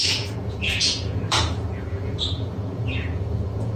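Salt being shaken from a small plastic shaker into a bowl: a few short, gritty shakes spaced unevenly, with a sharp click about one and a half seconds in. A steady low hum runs underneath.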